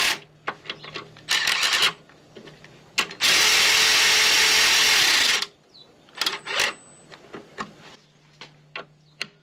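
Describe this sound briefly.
Quick clicks.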